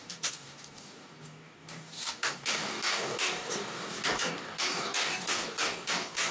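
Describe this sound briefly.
Hammer blows on sheet steel clamped along a table edge, folding it over, with the metal ringing.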